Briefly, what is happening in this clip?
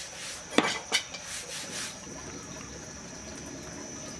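Hand work with a knife on a wooden cutting board.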